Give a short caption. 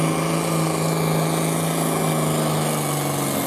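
John Deere diesel farm tractor pulling a weight-transfer sled at full throttle, its engine running at a steady pitch under heavy load with a steady high turbocharger whine.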